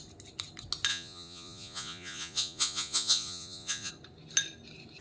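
Metal teaspoon beating egg yolk in a small ceramic bowl, clinking against the bowl's sides in quick, irregular taps.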